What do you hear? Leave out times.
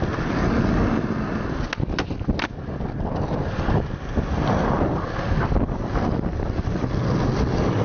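Skateboard wheels rolling over asphalt, heard close up from a camera mounted on the board: a continuous rough rumble broken again and again by sharp clacks.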